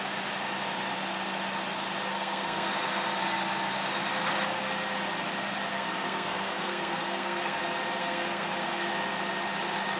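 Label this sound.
boom truck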